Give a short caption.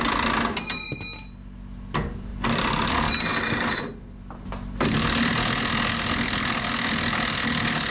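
Cordless impact wrench hammering on a tight, rusted cab-mount bolt in three bursts.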